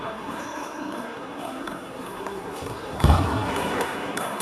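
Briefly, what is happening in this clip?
Table tennis rally: the ball clicking off rackets and table in quick, irregular succession.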